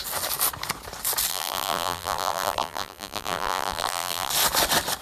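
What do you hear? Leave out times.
Plastic blister packs with card backing being torn and pried open by hand: irregular crinkling and tearing of stiff plastic with sharp cracks.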